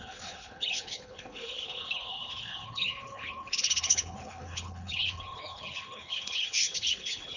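A flock of budgerigars chirping and warbling busily together, with short sharp calls over a running chatter.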